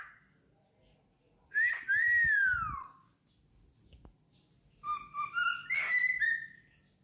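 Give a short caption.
Cockatiel whistling in about six short phrases of clear notes with pauses between them; several notes slide downward in pitch.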